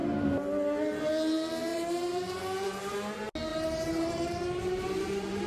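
Sport motorcycle on a race track accelerating, its engine note rising steadily in pitch; an abrupt break about three and a half seconds in, after which the engine climbs steadily again.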